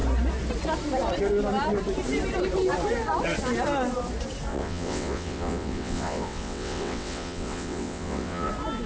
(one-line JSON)
{"title": "Neukölln, Berlin, Deutschland - bags and money", "date": "2010-10-12 13:29:00", "description": "plastic bags and money at maybachufer market", "latitude": "52.50", "longitude": "13.42", "altitude": "39", "timezone": "Europe/Berlin"}